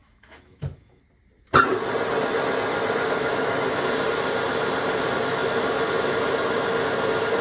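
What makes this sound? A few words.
lathe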